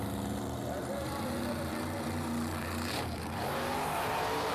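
Two drag-race cars' engines running hard as they make their pass down the strip, with a crowd yelling over them.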